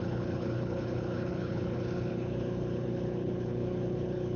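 Electric-driven generator rotor, a disc with magnets and ferrite rings, spinning at a steady speed with a constant mechanical hum of a few held tones. Its pickup coil has just been switched from short circuit to open circuit, so the rotor is running without electrical load.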